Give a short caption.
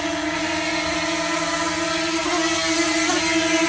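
DJI Mini 2 drone's propellers whining steadily in flight.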